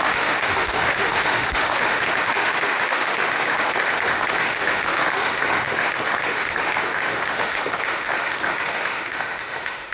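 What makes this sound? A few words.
crowd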